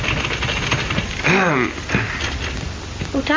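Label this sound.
typewriter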